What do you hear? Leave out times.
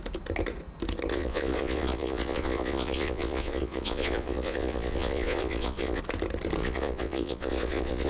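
Continuous typing on a Topre-style Heavy-9 keyboard fitted with Deskey sliders and BKE-style rubber domes, GMK keycaps over a stainless steel plate: a steady stream of muted keystrokes.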